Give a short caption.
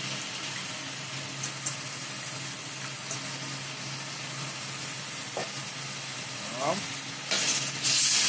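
Beef pieces dropped into spice paste frying in oil in a steel wok, sizzling steadily, with a metal spatula scraping and knocking against the wok as the meat is stirred.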